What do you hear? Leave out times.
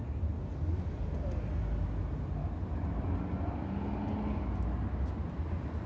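City street traffic.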